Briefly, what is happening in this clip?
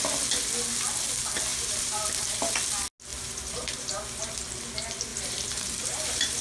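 Minced garlic and sliced red onion sizzling in hot oil in a metal wok, stirred steadily with a wooden spatula that scrapes and taps against the pan.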